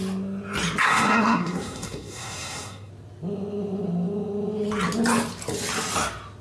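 Standoff between a Scottish Fold cat and a French bulldog: a low growl held for a few seconds at a time, broken by sharp hissing bursts about a second in and again around five seconds in.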